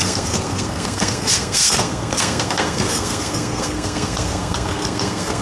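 Cardboard doll-accessory boxes being opened and handled: a few scattered scrapes and taps as the flaps are pulled open and the boxes shift against each other, the loudest about one and a half seconds in.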